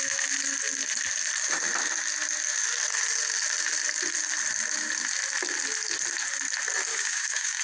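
Whole marinated chicken frying in a shallow layer of oil in a nonstick pan: a steady sizzle with dense fine crackling and spitting of the oil.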